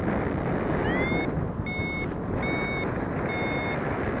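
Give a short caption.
Steady wind rush over the microphone of a paraglider in flight, with a variometer beeping in spells of quick, even beeps, each spell opening with a short rising chirp. That is the vario's climb tone, the sign that the glider is in rising air.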